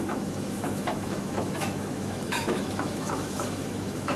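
Food frying and sizzling in stainless steel pans on a commercial range, with a scatter of sharp metallic clicks and knocks as the pans are handled, over a steady low hum of kitchen extraction.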